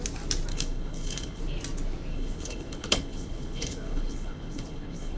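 Trading cards being handled and flipped through by gloved hands: a scattered run of short clicks and card slides, with a sharper snap about three seconds in and another near the end.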